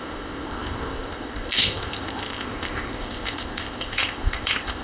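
Small clicks and taps of a precision screwdriver being picked up and worked on the tiny screws that hold the scroll-wheel assembly and encoder inside an opened Logitech G703 mouse. There is one sharper click with a dull knock about two seconds in, then a run of faint, irregular clicks.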